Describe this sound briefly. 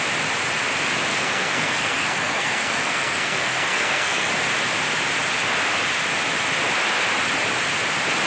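Plastic pallet grinding machine (granulator) running steadily and grinding plastic pallet pieces into granules: a loud, even noise without breaks.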